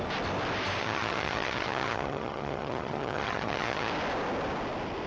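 Airflow rushing over a model aircraft's onboard camera microphone: a steady hiss that swells twice. A faint low hum fades out about a second in.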